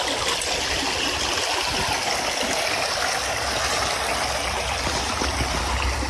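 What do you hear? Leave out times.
Small creek's water running and trickling steadily.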